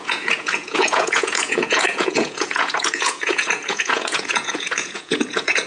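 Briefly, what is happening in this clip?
Close-miked wet eating sounds: chewing and slurping of spicy beef small-intestine hot pot, full of small clicks and smacks.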